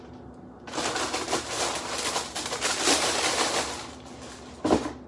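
Paper packaging rustling and crinkling for a few seconds as shoes are unpacked from their box, then a single thump near the end.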